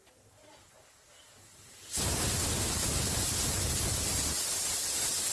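Stovetop pressure cooker letting off steam through its whistle: a loud, steady hiss that starts suddenly about one and a half seconds in and carries on for about four seconds, with a deeper rumble in its first half.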